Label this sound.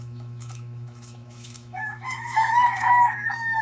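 rooster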